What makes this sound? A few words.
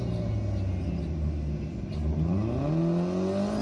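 car engine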